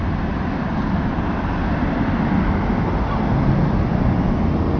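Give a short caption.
City road traffic with coaches and a double-decker bus driving past close by, engines running and tyres on the road.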